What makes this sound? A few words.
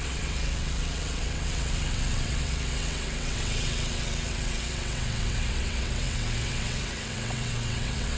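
sheep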